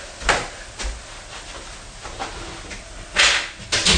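Footsteps on wooden stairs, two steps in the first second, then a short, louder knock or scrape about three and a half seconds in as he reaches the landing.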